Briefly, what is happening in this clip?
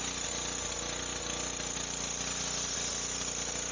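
Pressure washer running steadily, its motor and pump a constant pitched hum under the hiss of the high-pressure spray from an undercarriage cleaner wand.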